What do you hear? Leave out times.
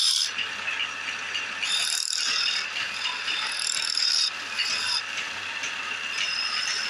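Chisel cutting into wood spinning on a lathe.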